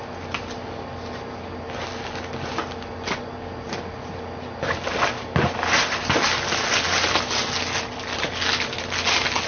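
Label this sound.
plastic bag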